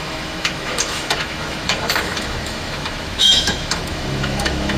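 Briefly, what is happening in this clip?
Irregular sharp metallic clicks and clinks of a ratchet wrench and hand tools working the steering rack's mounting bolts.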